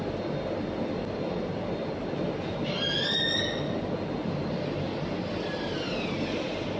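Steady low background noise, with a short high-pitched squeal about two and a half seconds in and a fainter falling whine a few seconds later.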